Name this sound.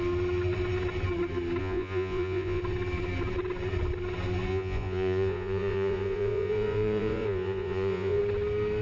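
motorcycle engine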